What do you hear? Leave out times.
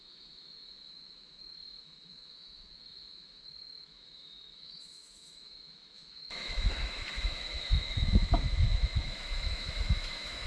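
Insects trilling steadily at one high pitch.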